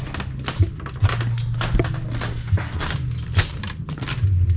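Footsteps on a bamboo walkway: irregular clicks and knocks from the slats, several a second, over a steady low rumble.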